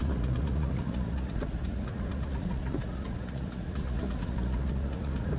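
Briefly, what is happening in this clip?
4x4 engine and cabin rumble heard from inside a vehicle driving a rutted off-road track, loud and jolting.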